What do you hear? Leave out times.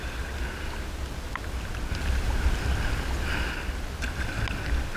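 Sea kayak being paddled: water noise from the paddle strokes over a low wind rumble on the camera microphone.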